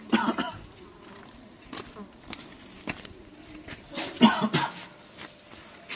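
A person coughing: two short bursts, about four seconds apart.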